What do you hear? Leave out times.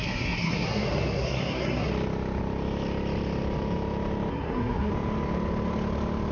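Racing go-kart engine running hard, its pitch rising and falling with the throttle.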